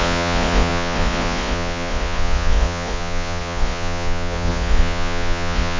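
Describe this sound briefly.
Wind gusting over the microphone in a loud, unsteady rush with a buffeting low rumble, mixed with the wash of sea waves at the shoreline.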